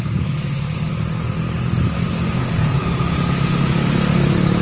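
A steady low engine hum, slowly getting louder.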